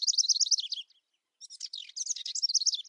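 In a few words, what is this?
songbird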